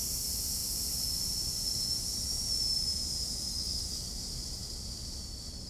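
A woman slowly letting her breath out in one long, steady hiss that fades slightly near the end. This is a controlled exhalation from the diaphragm in a singing breath-control exercise.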